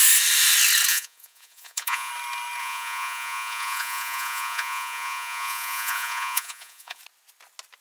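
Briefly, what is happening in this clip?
A bandsaw cutting a wooden board.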